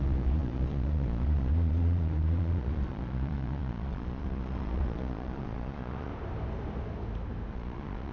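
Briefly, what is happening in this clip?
City street traffic.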